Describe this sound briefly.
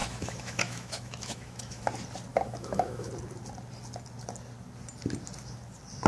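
Pit bull gnawing a dried lamb bone.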